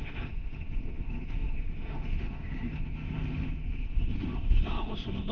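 Bus engine running, a steady low rumble heard from inside the passenger cabin, with passengers' voices over it toward the end.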